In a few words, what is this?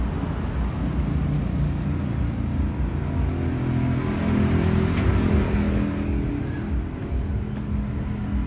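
vehicle engine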